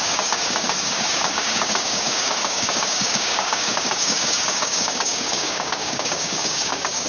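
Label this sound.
train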